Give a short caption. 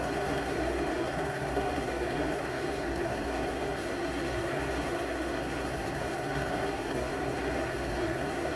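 Small portable generator engine running steadily at a constant speed.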